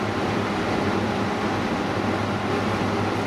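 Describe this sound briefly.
Steady whir and low hum of running workshop machinery, with a couple of faint light clicks.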